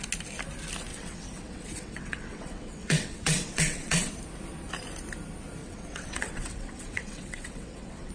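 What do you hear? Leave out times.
Hammer striking a punch to drive out the rivets holding the old lining on a drum brake shoe: four sharp metallic knocks.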